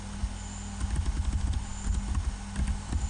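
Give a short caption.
Computer keyboard keystrokes.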